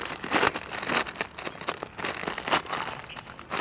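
Thin polythene bag crinkling in irregular bursts as it is handled and bound over a graft.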